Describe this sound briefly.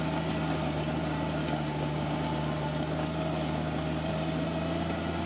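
Toro Dingo compact utility loader's engine running steadily under load while its Harley power rake attachment churns through driveway gravel, with a gritty rattle of stones under the engine hum.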